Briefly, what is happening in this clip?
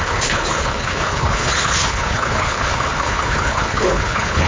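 Heavy diesel engines of a dump truck and a Komatsu D68E crawler dozer running, with scattered sharp knocks and clanks.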